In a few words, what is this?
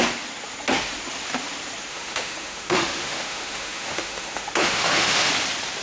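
machete chopping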